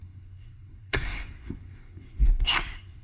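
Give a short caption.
Locking pliers (vise grips) being handled and clamped onto an aluminium awning rail and a reinforcing metal plate.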